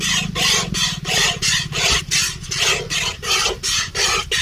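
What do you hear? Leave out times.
Cow being milked by hand.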